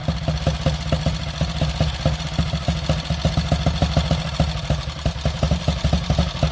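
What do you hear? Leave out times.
Jawa 350 OHV single-cylinder four-stroke motorcycle engine running as the bike is ridden up close under throttle.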